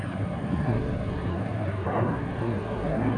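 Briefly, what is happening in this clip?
Gulfstream G-V business jet's twin Rolls-Royce BR710 turbofans, heard from the ground as it climbs out after takeoff: a steady jet rumble.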